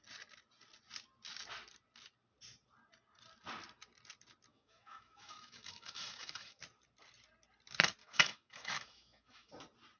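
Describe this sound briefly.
Thin gold bangles clinking and jangling against one another as they are handled, with paper rustling under them.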